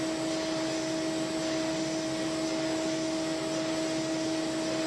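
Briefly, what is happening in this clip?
CNC milling machine spindle driving a coated end mill through an aluminium part: a steady pitched whine, one tone with another an octave above it, over an even hiss of cutting and coolant mist.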